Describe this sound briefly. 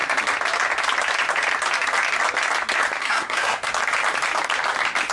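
A crowd applauding.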